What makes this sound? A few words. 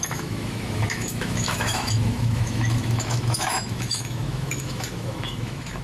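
rooster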